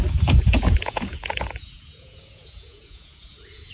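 Running footsteps on a wooden boardwalk for a little under two seconds, then they stop and faint bird calls are heard: a series of short high chirps, with lower short calls repeating beneath them.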